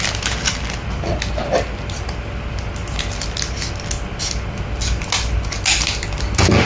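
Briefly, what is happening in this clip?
Foil Pokémon TCG booster pack wrapper crinkling and rustling as it is handled and opened, in scattered short bursts, with light rustles of trading cards being set down.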